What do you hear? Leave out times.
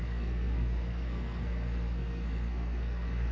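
Aquarium canister filter running, drawing surface water through an ISTA multi-surface skimmer: a steady low hum with a constant rushing noise.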